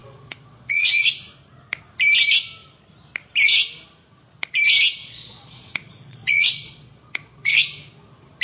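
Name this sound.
lovebird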